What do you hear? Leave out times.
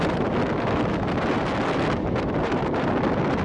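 Two express trains crossing at speed on adjacent tracks, heard from the open doorway of one: a loud, dense rush of air and wheel-on-rail noise with fast, continuous clattering from the passing coaches' wheels, and wind buffeting the microphone.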